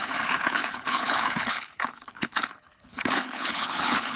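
Susong palipit freshwater snail shells clinking and rattling against each other as the catch is handled, a dense run of small hard clicks in bursts with brief pauses.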